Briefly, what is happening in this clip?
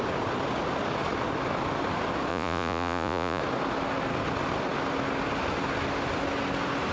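Onboard sound of a foam RC plane in flight: a steady motor and propeller hum under heavy wind rush on the onboard camera's microphone.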